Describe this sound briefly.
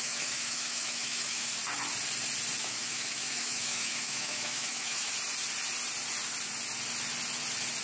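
Steak sizzling steadily in a hot frying pan on a gas burner, with soy sauce just added to the pan.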